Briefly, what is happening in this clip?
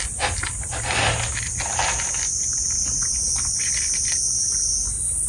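Cat crunching dry kibble from a bowl.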